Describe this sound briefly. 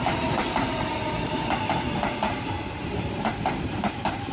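Waratah double-deck electric train moving past, its wheels rumbling and clacking over rail joints, with a drawn-out whine that slowly falls in pitch.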